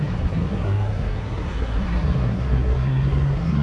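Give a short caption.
Car driving through town streets: steady low engine and road rumble.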